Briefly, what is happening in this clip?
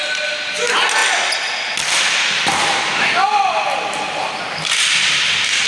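Ball hockey game play in an echoing indoor rink: sticks clacking and the ball knocking against sticks and boards again and again, with players shouting and calling to each other throughout.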